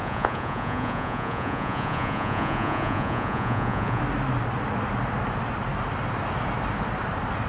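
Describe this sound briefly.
Traxxas TRX-4 Sport RC crawler driving through wood-chip mulch, its tires crunching and scrabbling over the chips.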